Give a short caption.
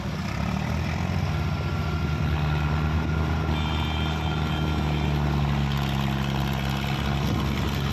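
Diesel engine of a Mahindra Arjun Ultra-1 555 DI tractor running as it pulls a loaded trolley of soil.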